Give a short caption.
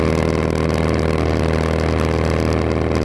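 Cessna 182RG's six-cylinder Lycoming engine and propeller droning steadily, heard from inside the cabin during the climb after takeoff.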